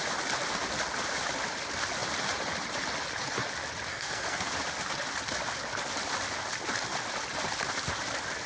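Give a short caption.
Water gushing from a corrugated plastic hose and splashing onto a lake's surface, carrying fish being released into the lake.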